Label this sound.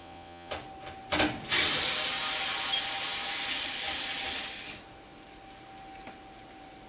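screwdriver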